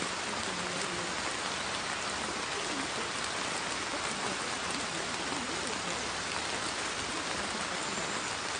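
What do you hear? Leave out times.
Steady rain sound, an even hiss with fine scattered drop ticks, used as the masking track of a subliminal. A faint, indistinct voice murmurs beneath it now and then, which would be the buried affirmations.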